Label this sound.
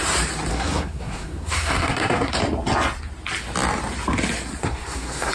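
book pages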